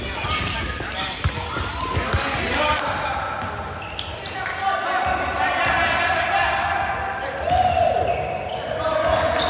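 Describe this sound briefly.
Basketball game in a gym: a ball bouncing on the hardwood court, with players and spectators calling out.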